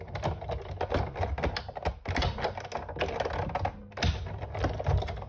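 Busy, irregular clicking and tapping of paper, tape and a metal cutting die being handled and repositioned on a craft desk during die cutting.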